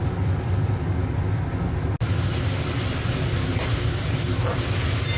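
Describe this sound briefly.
Vegetables sizzling in a steel kadai while a metal spatula stirs them, with sharp clicks and scrapes of the spatula against the pan.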